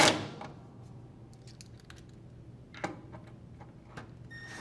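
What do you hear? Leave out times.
Milwaukee cordless drill/driver driving screws into the drain pump's mounting on a plastic washer tub.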